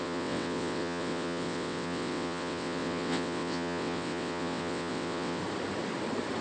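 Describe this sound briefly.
Steady, even hiss of room noise.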